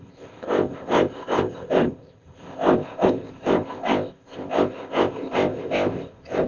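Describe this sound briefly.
Rubbing and scraping from hands fitting a Mikuni carburettor and rubber fuel hose onto a small boat engine, with chickens clucking.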